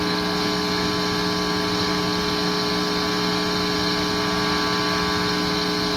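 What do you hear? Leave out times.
Steady electrical hum and buzz from a guitar amplifier with an electric guitar plugged in but not being played.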